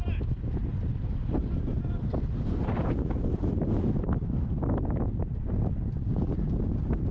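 Heavy wind buffeting a moving camera's microphone as a low, steady rumble, with faint voices at times.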